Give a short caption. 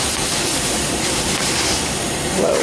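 Chicken broth heating toward the boil in a stainless steel pot on a gas burner, a steady hiss, with small ticks of dry polenta being poured from its bag into a plastic measuring cup.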